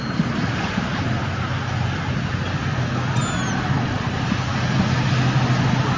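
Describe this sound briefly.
Beach ambience: a steady wash of surf under a constant low engine hum.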